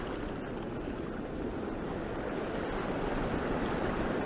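Steady, low rushing outdoor ambience with no distinct events.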